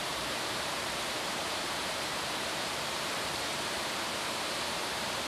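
A steady, even hiss with no other sound, not changing at all.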